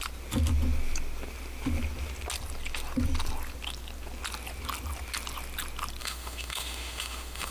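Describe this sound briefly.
Close-miked chewing of saucy barbecued pork: wet mouth clicks and smacks throughout.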